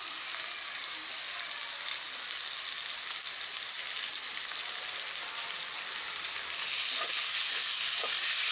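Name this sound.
frying food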